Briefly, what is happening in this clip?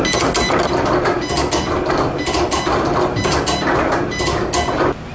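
Cricut cutting machine cutting vinyl on its mat.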